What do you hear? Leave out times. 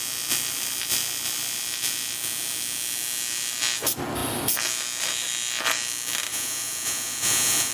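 TIG welding arc with a steady buzzing hiss.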